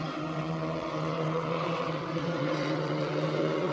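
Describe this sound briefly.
A field of pure stock race cars running laps together, several engines overlapping and rising and falling in pitch as they go around.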